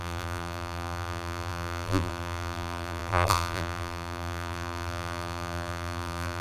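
A steady low hum with a few light knocks and clicks over it, the loudest a short clatter about three seconds in.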